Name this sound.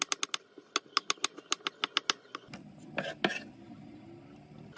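knife chopping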